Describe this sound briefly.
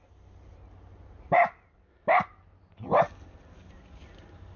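A dog barking.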